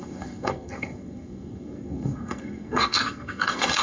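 Handling of a flint-and-steel kit: faint cloth rustling, a single click about half a second in, then a run of light metallic clicks and clinks from about two and a half seconds in as a small oval case is opened.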